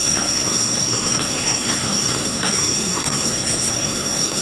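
Forest insects such as crickets chirring in a steady high drone, with a few faint clicks and knocks of plastic cups and plates being handled.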